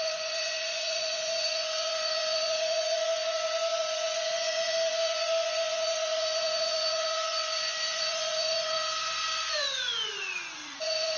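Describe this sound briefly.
Mollar MLR ESG 300 electric spray gun's motor running with a high steady whine over a rush of air as it sprays thinned wall paint.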